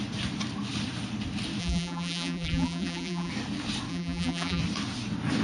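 Baby crawling on a foam puzzle mat: soft scattered pats of the hands on the foam and clothes rubbing, with one sharper tap just before four and a half seconds in.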